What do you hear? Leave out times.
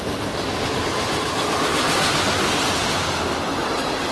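Freight cars of a mixed freight train rolling past, steady wheel-on-rail noise.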